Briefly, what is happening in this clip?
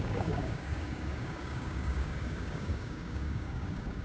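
Steady low rumble of a heavy vehicle running close by, slowly fading.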